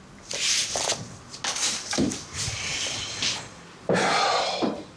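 Rustling and scraping as a man pulls up a chair and sits down at an office desk, with clothes and papers rustling in a few separate bursts and a louder short scrape about four seconds in.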